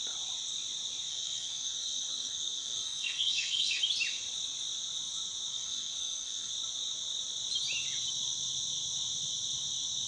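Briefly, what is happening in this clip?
Steady high-pitched trilling of a chorus of crickets and other insects in the woods before sunrise.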